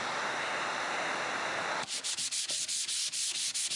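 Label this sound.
steamer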